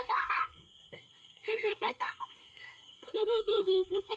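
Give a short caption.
A young child giggling in three quick bouts of short, high-pitched laughs, with a faint steady high whine underneath.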